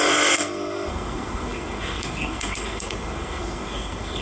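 A small motor-driven abrasive wheel running steadily as it grinds the chrome plating off a brass airbrush trigger, cutting off abruptly under a second in. Then a quiet stretch with a handful of light clicks about two to three seconds in, as small airbrush parts are handled.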